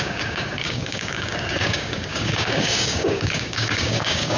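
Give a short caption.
A sheet of paper faintly rustling and crinkling as it is folded by hand into a paper plane, with scattered soft crackles as the folds are pressed and creased.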